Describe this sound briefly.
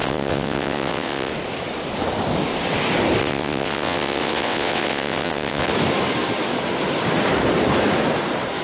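Ocean waves breaking and washing in.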